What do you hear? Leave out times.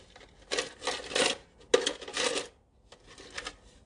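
Stainless lock washers and other small metal hardware clinking as they are fitted over intake-manifold studs.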